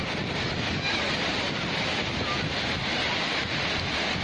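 Sea waves breaking and washing up a sandy beach, with wind rumbling on the microphone, steady throughout.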